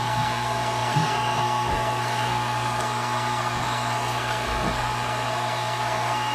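Steady motor hum with a thin constant whine, with a few soft knocks from handling the resin print on the mat.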